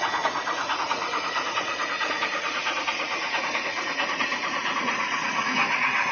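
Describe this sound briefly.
N gauge model Battle of Britain class steam locomotive running along the track.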